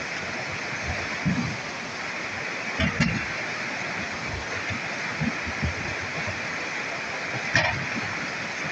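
Flooded river rushing steadily, a constant hiss of fast churning water, with a few brief low thumps over it.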